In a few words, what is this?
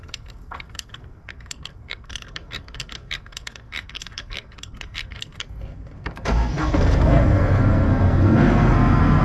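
skid steer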